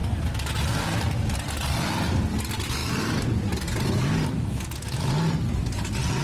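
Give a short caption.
A car engine revving hard again and again, its pitch climbing and dropping several times, under a loud steady rushing noise.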